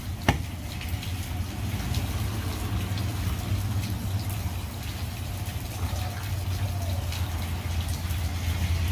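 Steady hiss of falling water with a low hum underneath, and one sharp click about half a second in.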